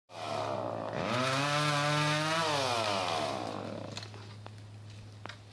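Chainsaw revved up from a low run about half a second in, held at high revs for over a second, then the throttle is let off and the engine winds down and fades.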